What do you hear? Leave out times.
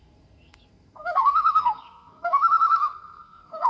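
Common loon calling.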